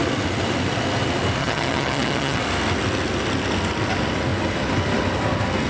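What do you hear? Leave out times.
Farm tractor diesel engines running, a loud, steady rumble that neither rises nor falls.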